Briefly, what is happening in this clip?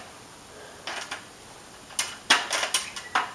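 Sharp metallic clicks and clacks from the parts of a Barrett M82A1 CQ .50 BMG rifle being handled and worked, about a dozen of them at uneven intervals.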